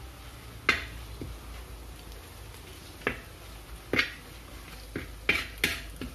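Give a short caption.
A spoon knocking and scraping against a cooking pan while spice masala is stirred and sautéed: several sharp clinks at irregular intervals.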